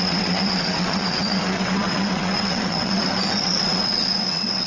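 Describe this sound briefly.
Hitachi diesel multiple unit rolling slowly into a terminus platform: the steady low drone of diesel engines and the rumble of the running gear.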